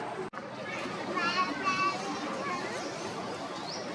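Young long-tailed macaque crying: a run of short, high-pitched squeals about one and a half seconds in, after a brief gap in the sound.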